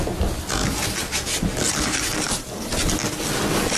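Foam packing peanuts rustling in irregular bursts as a hand digs through them inside a cardboard box, with the cardboard flaps scraping.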